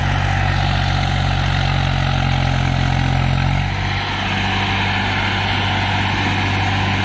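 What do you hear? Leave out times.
Swaraj 735 FE tractor's three-cylinder diesel engine running under load as it pulls a loaded trolley through mud.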